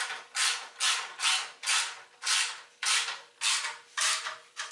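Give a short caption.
Socket ratchet wrench tightening nuts onto carriage bolts.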